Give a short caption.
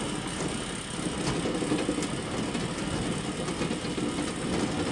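Steel wire ring making machine running steadily: wire drawn through straightening rollers and bent by coiling rollers, giving a continuous mechanical running noise with a few faint clicks.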